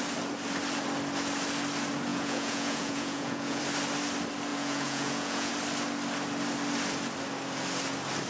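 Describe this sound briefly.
Small boat's motor running steadily under way, with wind buffeting the microphone and water rushing past the hull.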